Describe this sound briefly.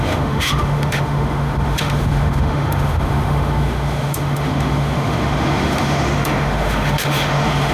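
A long screwdriver prying and scraping at the collapsed wheel bearing inside a Land Rover Discovery 1 rear hub, giving scattered sharp metallic clicks.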